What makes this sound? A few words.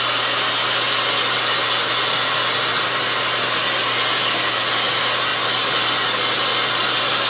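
heat gun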